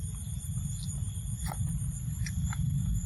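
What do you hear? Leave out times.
Steady chorus of forest insects: several continuous high-pitched trills and buzzes held at a constant pitch, over a low rumble, with scattered faint clicks and a few short chirps.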